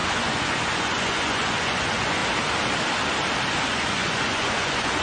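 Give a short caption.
Mountainside waterfall rushing steadily, an even, unbroken wash of falling water.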